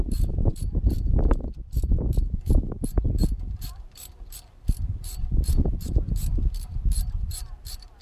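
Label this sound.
ratchet wrench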